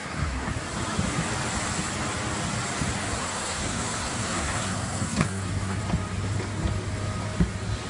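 Jet aircraft turbine noise on the airport apron: a steady high whine over a rumble. A few sharp thuds come in the second half, footsteps on the metal boarding stairs.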